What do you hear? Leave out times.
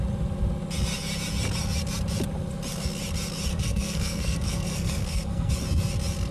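A boat's outboard motor runs steadily at trolling speed, a continuous low drone with a faint steady hum above it. Over it, short spells of higher-pitched hiss and a run of clicks come and go.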